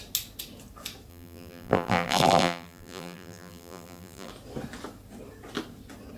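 Packing material being handled while a doll part is unwrapped: foam wrap and bubble wrap rustling and crinkling, with a few light scissor snips early on and one louder half-second crinkle about two seconds in.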